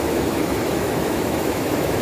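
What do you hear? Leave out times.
Shallow mountain stream rushing over rocks: a steady, loud wash of water.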